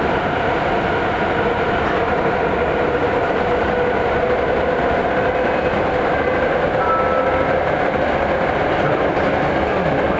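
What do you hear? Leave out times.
Vagonmash 81-series metro train running, heard from inside the passenger car.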